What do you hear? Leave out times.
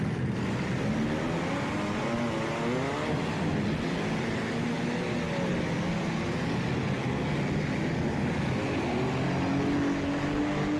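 Engines of several battered compact demolition-derby cars running and revving together, loud and continuous, their pitch sliding up and down as the drivers accelerate and back off.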